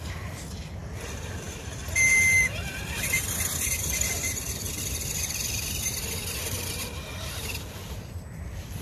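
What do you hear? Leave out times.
Redcat Gen7 RC crawler's electric motor and gear drive whining as it climbs through snow, the high-pitched whine coming and going with the throttle.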